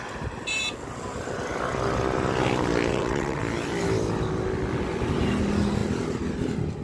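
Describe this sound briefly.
A motor vehicle passing on the road beside the cyclists: its engine note swells.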